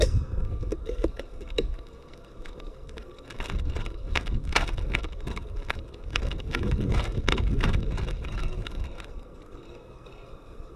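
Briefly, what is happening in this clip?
Rumbling handling noise from a rifle-mounted camera on the move.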